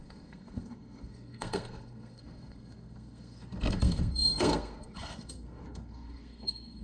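Interior doors being handled and opened: a cluster of knocks and clicks about three and a half seconds in with a brief high squeak, then another pair of knocks near the end.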